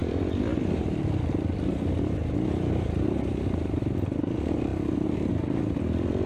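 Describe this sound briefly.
Race ATV engine running hard under load, heard through a camera mounted on the quad itself. The engine sound stays steady, with no big rises or falls in revs.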